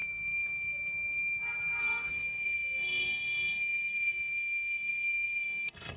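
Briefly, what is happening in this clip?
Homemade door alarm's buzzer going off.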